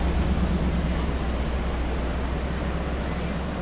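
Wind buffeting the microphone over surf breaking on the beach, a steady rush with a low rumble that eases slightly over the first couple of seconds.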